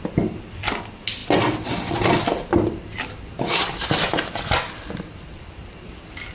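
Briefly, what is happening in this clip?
Fried eggplant pieces being dropped by hand into an earthenware clay pot of thick spice sauce.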